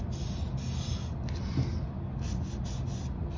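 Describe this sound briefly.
Black felt-tip marker drawing on paper: a run of short scratchy strokes as grass blades are sketched in.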